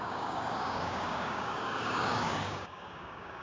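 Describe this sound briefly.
Highway traffic passing close by.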